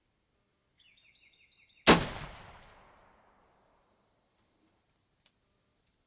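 A single shot from a brass-framed CVA "Confederate" .44 percussion revolver firing a black-powder load with a round ball. It comes about one and a half seconds in as one sharp crack that rings away over about a second and a half. The recoil knocks the revolver's loading lever down, and a light metallic click follows near the end.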